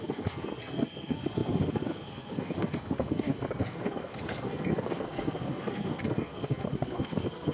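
A vehicle rattling and bumping along a rough dirt road, with irregular knocks and clatter over a steady running noise.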